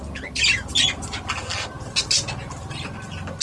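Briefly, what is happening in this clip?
Budgerigar making short, sharp, high-pitched chirps and squawks at irregular intervals, a few of them louder and longer, with scratchy sounds in the seed of its wooden nest box.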